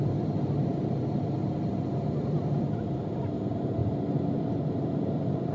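Airliner cabin noise while taxiing after landing: the engines' steady hum heard from inside the cabin, with a couple of faint steady tones running through it.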